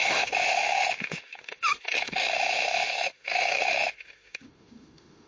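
Hacksaw blade cutting through a steel shock eyelet bushing in a RockShox Monarch rear shock's aluminium eye: about six back-and-forth strokes, each ringing with a steady high tone, stopping about three and a half seconds in.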